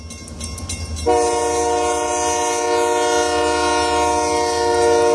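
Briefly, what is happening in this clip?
Grade-crossing bell dinging rapidly and steadily. It gives way to a Great Lakes Central diesel locomotive's multi-note air horn sounding the grade-crossing signal: two long blasts, a short one and a long one, over the growing rumble of the approaching engine.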